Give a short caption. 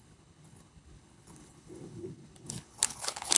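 A plastic instant-noodle packet crinkling and tearing open, and dry noodles being broken up and crumbled into an aluminium mess tin, in several bouts of crackling.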